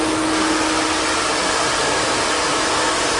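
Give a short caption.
Handheld iTeraCare terahertz health blower running steadily, a hair-dryer-like fan rush with a constant low hum that swells and dips slightly.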